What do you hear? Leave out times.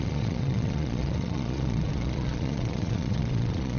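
Steady low hum of an engine or motor running, even and unbroken.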